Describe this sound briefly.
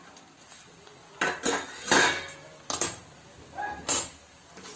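Metal spatula knocking and clanking against a steel plate lid and the kadai as the lid is lifted off.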